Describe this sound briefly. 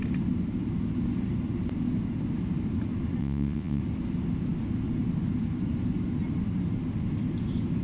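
Jet airliner taxiing, heard inside the cabin: a steady low rumble of the engines and rolling gear.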